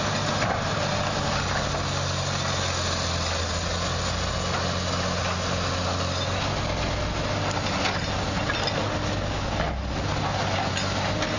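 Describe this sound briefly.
Caterpillar 325C excavator's diesel engine running under working load, its pitch shifting a little as the hydraulics move the boom and drag a steel shuttle box, with a few faint knocks.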